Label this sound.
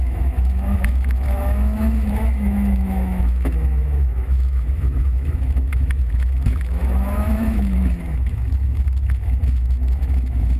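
car engine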